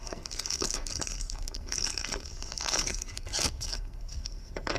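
Clear plastic shrink-wrap being torn and crumpled off a small cardboard product box: an irregular run of crinkles and crackles, loudest about three seconds in.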